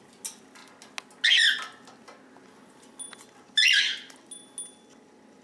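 African grey parrot giving two short, harsh, high-pitched squawks, about a second in and again about three and a half seconds in, with a few faint clicks between them.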